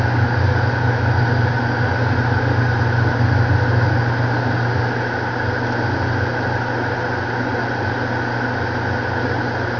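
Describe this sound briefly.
Cockpit drone of a Beechcraft King Air's twin PT6A turboprop engines and propellers in flight.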